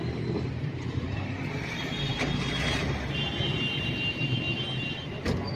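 Street traffic: the steady low rumble of passing car and motorbike engines, with a thin high tone for about two seconds midway and a sharp click near the end.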